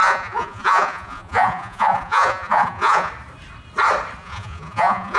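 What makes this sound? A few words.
dog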